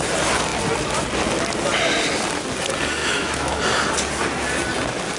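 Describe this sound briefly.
Indistinct voices behind a continuous rustling and scraping noise close to a helmet-mounted microphone.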